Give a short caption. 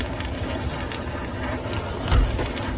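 Sushi kitchen work: scattered clicks and knocks of a plastic sushi-press mold and hands on a cutting board over a steady low hum.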